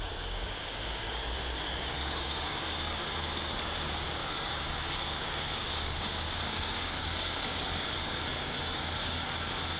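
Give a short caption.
Class 150 Sprinter diesel multiple unit pulling out under power.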